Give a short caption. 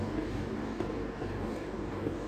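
Steady low rumble of city traffic, with a few soft taps of footsteps on concrete steps.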